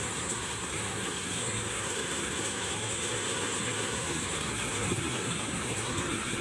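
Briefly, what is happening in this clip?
Kuldeep 932 combine harvester cutting wheat: its engine and threshing machinery running with a steady, dense mechanical rumble and clatter.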